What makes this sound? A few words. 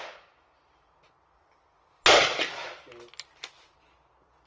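shotgun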